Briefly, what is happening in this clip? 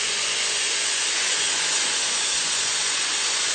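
Angle grinder running steadily against a forged steel scroll clamped in a vise, cleaning and smoothing the metal, a continuous high grinding hiss.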